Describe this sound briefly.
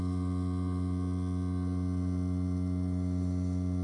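Wireless direct-drive rotary tattoo pen with a 4.5 mm stroke running steadily, a low even buzz, its needle working in practice skin.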